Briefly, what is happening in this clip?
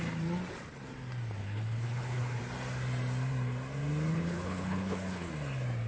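Off-road truck engine revving as it ploughs through deep mud.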